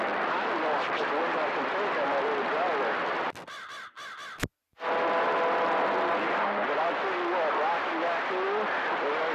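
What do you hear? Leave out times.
CB radio receiver on channel 28 playing distant long-range skip signals: loud static with faint, garbled, overlapping voices and a few short clusters of steady whistle tones.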